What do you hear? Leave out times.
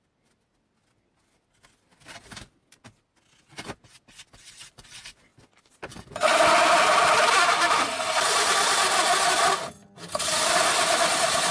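Scattered scraping, snipping and clicking of a copper sheet being cut with hand shears and marked on a workbench.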